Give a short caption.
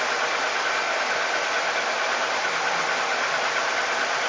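Laser engraver running while its head sweeps back and forth engraving: a steady mechanical whir and air noise with a faint constant whine.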